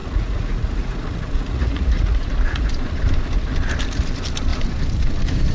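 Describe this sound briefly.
Wind rushing over the action-camera microphone while a mountain bike rolls fast down a dirt trail, its tyres crunching over the ground and the bike clicking and knocking over bumps.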